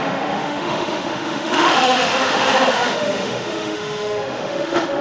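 Renault RS18 Formula 1 car's turbocharged V6 hybrid engine driving away. About two seconds in it gets louder and rises in pitch as the car accelerates, then eases back, with a short sharp crack near the end.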